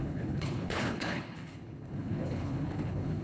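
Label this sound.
rifle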